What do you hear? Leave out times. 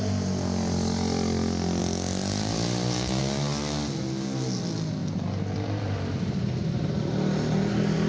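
Race motorcycles lapping an indoor dirt flat track.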